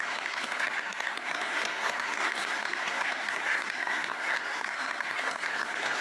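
Audience and panel applauding steadily, many hands clapping at once.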